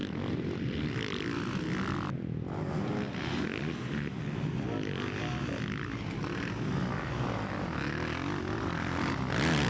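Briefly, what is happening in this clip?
Motocross dirt bike engines revving up and down through the gears, several pitches overlapping and sliding at once.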